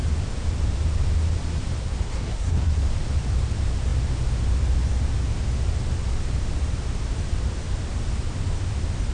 Sankt Peter-Ording, Germany - a windy silence in a church/ stille u wind in einer dorfkirche
about two minutes of the inner space of the small church of saint peter, in st. peter ording; ca. zwei minuten stille, bei gleichzeitigem wind in der kirche st. peter in st. peter ording / ca. due minuti di silenzio dalla chiesa di san pietro di st peter ording, con qualche macchia del vento fuori dalla chiesa